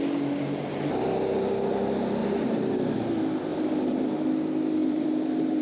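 An engine running steadily, its drone wavering slightly in pitch and growing a little louder about a second in.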